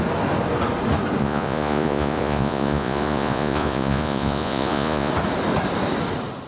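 Low-floor tram passing close by, its steady running noise broken by a string of sharp clicks as the wheels cross rail joints and crossing track. The sound dips briefly near the end.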